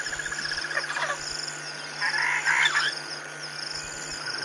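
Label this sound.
bird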